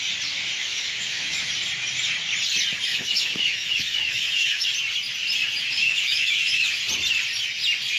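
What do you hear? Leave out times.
A dense, continuous evening chorus of a large flock of birds, many overlapping high chirps and squeaky calls at once.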